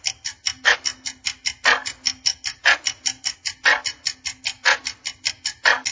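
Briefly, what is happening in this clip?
Countdown-timer ticking.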